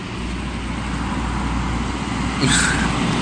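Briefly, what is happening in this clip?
Road traffic noise.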